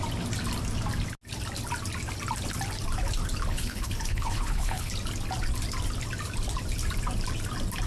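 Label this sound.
dripping water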